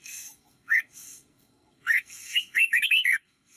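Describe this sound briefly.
Red-whiskered bulbul singing.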